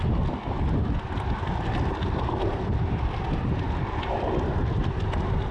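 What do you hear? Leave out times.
Wind buffeting a GoPro Hero7 Black's microphone on a moving mountain bike, a steady rushing and rumbling noise, with faint clicks and rattles from the bike.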